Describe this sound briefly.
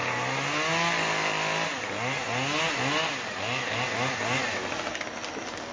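Chainsaw engine revving in short bursts.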